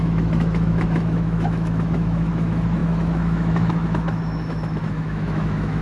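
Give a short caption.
Miniature railway train running along its track: a steady low mechanical hum over the rush of rolling wheels and wind.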